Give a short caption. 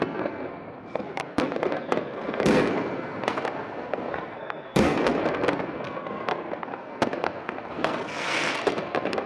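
Aerial fireworks going off one after another.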